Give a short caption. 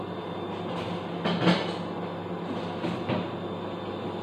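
Scattered knocks and clatter of kitchen things being handled.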